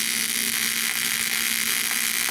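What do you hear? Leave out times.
Stick welder arc on aluminum.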